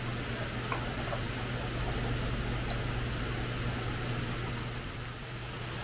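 Steady low mechanical hum under an even hiss, the background drone of a room fan-type machine running, with a couple of faint small ticks.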